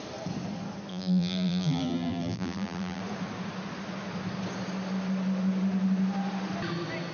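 Basketball bouncing on the court with players' and spectators' voices in a large gym, over a steady low hum. There is one sharp knock about two and a half seconds in.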